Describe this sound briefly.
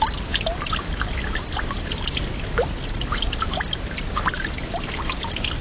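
Running water trickling steadily, dotted with many small drips and splashes.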